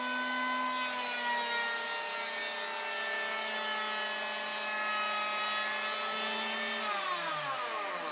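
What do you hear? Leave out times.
Einhell handheld electric planer running at full speed, cutting a 3 mm-deep pass along a pine board.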